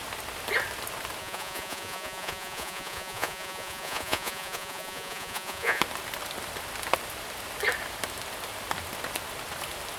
Fuyang Eco Park, 大安區 Taipei City - Rain and Frogs
In the park, Frogs chirping, Rainy Day
Zoom H2n MS+XY
Taipei City, Taiwan, 4 July 2015, 18:41